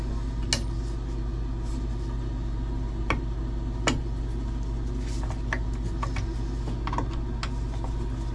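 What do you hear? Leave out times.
Light clicks and knocks of hands and tools on copper pipe.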